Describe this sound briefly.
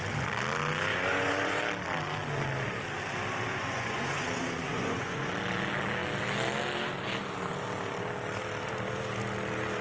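Engines of several full-size demolition derby trucks running and revving, their pitch repeatedly rising and falling over a steady engine roar.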